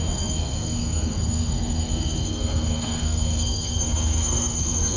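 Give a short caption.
Steady high-pitched insect chorus of a tropical forest: several continuous shrill tones layered together, with no break. Underneath runs a steady low rumble.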